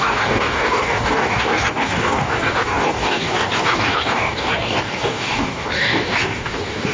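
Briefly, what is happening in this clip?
German Shepherds panting at play, with a few short sharp sounds.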